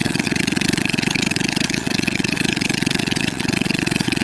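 Diesel engine of a rice combine harvester running steadily at constant speed, with a fast, even beat.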